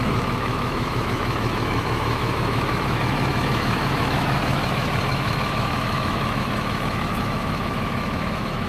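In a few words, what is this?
truck engine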